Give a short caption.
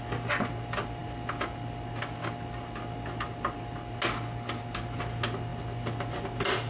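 Scattered light clicks and taps of hands and metal tools handling an open satellite receiver's metal chassis and circuit board.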